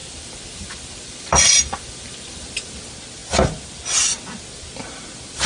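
Kitchen knife chopping eggplant pieces on a wooden cutting board: three chops about two seconds apart. Each is a sharp knock with a short hiss just after it.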